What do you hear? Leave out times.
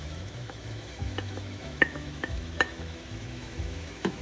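Ground pork sizzling in a non-stick frying pan as diced potatoes and carrots are tipped in and stirred through with a wooden spatula, with scattered sharp clicks and scrapes of spatula and vegetables against the pan.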